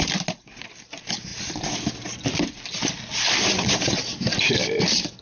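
Cardboard shipping box being opened by hand: flaps pulled up and scraping against each other, with rustling, a few sharp clicks and tearing of cardboard or tape.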